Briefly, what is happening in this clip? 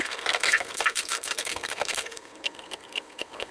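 Hand-cutting dovetails in Douglas fir.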